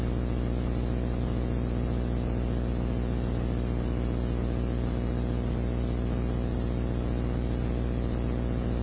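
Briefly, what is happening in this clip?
A steady, unchanging low hum with a layer of hiss over it, picked up inside the stationary rally car.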